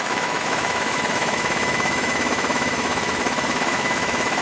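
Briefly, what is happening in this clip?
Helicopter noise heard from aboard the aircraft: a steady, loud rush of rotor and engine noise with a constant high whine on top.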